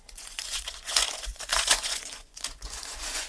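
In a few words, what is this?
foil wrapper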